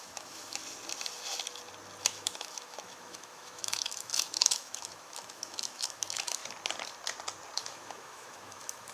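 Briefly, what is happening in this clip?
A small plastic powder sachet crinkling as it is handled and emptied into the mouth of a plastic flask.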